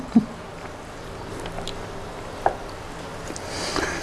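A man's laughter stifled behind his hand: a few short hooting pulses in the first half-second, then quieter, over a low steady hum.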